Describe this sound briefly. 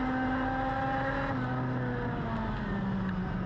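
Dirt-track race car's engine heard from inside the cockpit at racing speed.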